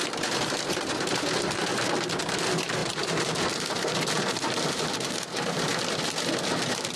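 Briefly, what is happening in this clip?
Hail drumming on a car's windshield and body, heard from inside the cabin: a dense, steady clatter of countless sharp ticks.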